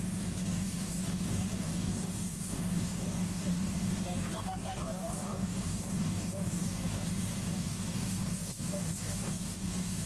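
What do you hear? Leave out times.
Backhoe loader's diesel engine idling steadily close by, a loud even rumble, with men's voices faintly heard over it now and then.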